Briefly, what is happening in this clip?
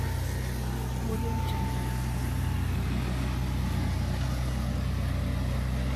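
Petrol lawn mower engine running steadily at working speed, a continuous low drone with no change in pace.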